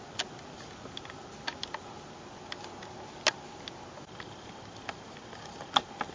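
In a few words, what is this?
clicks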